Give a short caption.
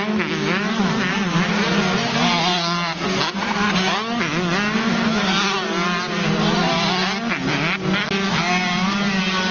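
Two-stroke motocross bike engines revving up and down over and over, the pitch rising and falling as riders open and close the throttle.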